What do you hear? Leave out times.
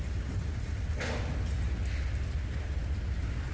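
Double-stack intermodal container train rolling past: a steady, loud low rumble of well cars on the rails.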